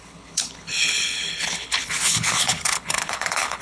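Paper pages of a dot grid notebook insert being leafed through by hand: a run of soft rustles and quick light flicks of paper, starting after a short quiet moment with a single click.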